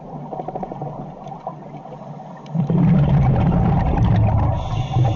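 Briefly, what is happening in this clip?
Scuba diver breathing through a regulator underwater: a quieter stretch of inhaling.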